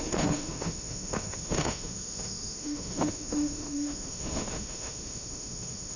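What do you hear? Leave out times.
Red junglefowl clucking.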